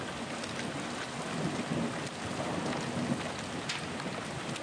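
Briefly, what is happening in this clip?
Steady heavy rain, drops hitting a flooded pavement.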